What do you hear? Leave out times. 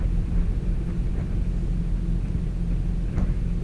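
Vehicle engine running, heard from inside the cab as a steady low hum.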